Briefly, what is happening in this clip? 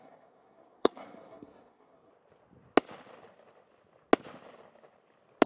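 A 16-shot, 200-gram consumer firework cake firing shot after shot.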